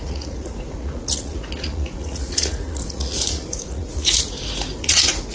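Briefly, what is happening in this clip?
A person biting into and chewing crunchy food close to the microphone, with a series of sharp crunches.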